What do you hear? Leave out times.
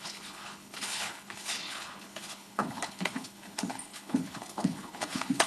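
Kittens play-fighting in a fabric-lined cat bed: faint, irregular rustling of the blanket, scratching and soft taps of paws.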